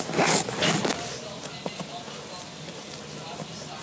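Fingers pressing and poking soft butter slime, giving a few short squishes and sticky clicks in the first second or so, then only faint occasional ticks.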